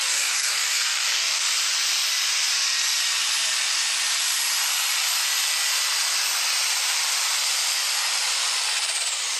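Turbocharged diesel engine of a light pro stock pulling tractor running flat out as it drags the weight-transfer sled, a loud steady roar with a thin high whine above it. Near the end the pitch falls away and the level drops as the throttle comes off at the end of the pull.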